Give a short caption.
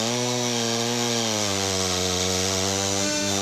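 Chinese-clone Stihl MS660 chainsaw with a 42-inch bar, mounted in a chainsaw mill, ripping lengthwise through a hard, dense red gum eucalyptus log. The engine runs loud and near full throttle under heavy load, its pitch sagging and recovering several times as the cut is pushed.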